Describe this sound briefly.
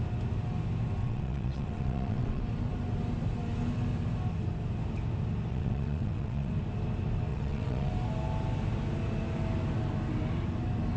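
Hitachi 350 long-reach excavator's diesel engine and hydraulics running steadily, heard from inside the cab, with faint pitched tones shifting as the boom and bucket are worked.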